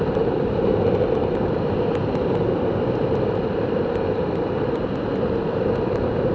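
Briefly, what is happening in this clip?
Skateboard wheels rolling fast down an asphalt road.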